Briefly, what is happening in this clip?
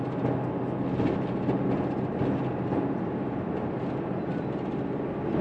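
Steady cabin noise heard from inside a moving road vehicle: a constant engine hum under road and tyre noise.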